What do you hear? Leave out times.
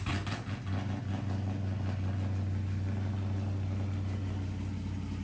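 LS-swapped V8 in a Chevrolet OBS pickup being started.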